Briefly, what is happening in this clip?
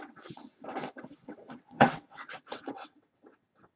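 Cardboard being folded and pressed by hand: a run of short crinkles, creases and taps.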